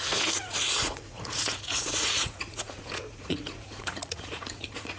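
Two people biting into slices of Domino's Veg Extravaganza cheese-burst pizza and chewing. A few loud bites come in the first two and a half seconds, then quieter chewing with many small clicks.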